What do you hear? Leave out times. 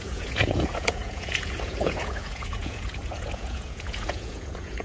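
Hands working in the wet mud and water of a field-crab burrow: scattered small squelches, splashes and trickles.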